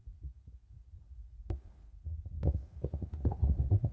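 Handling noise from a handheld microphone: irregular low thumps and bumps with one sharp click in the middle, growing thicker and louder in the last second or so.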